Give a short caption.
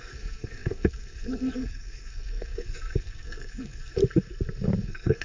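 Muffled underwater noise of water moving around a submerged camera.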